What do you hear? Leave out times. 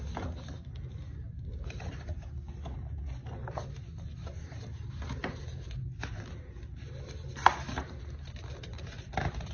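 Heavy-stock paper pages of a coloring book being turned by hand: soft rustling, broken by a sharp snap each time a page flips over, several times.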